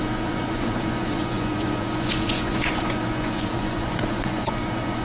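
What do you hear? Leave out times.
Ballpoint tip of a pen scribbling briefly on a small slip of paper lying on a wooden table. A few light clicks and taps follow as the pen is handled.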